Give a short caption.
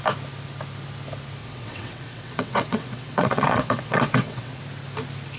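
Small clicks and metallic rattles of panel-mount push-button switches and their nuts being handled and fitted into holes in a plastic tool box, in two short clusters, over a steady low hum.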